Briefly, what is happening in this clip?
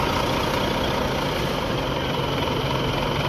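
Heavy diesel engines of a Caterpillar 980C wheel loader and nearby dump trucks running steadily under work.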